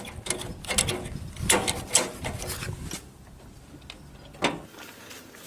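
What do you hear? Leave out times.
Metal hand tools clicking and clanking against a lawn tractor transaxle.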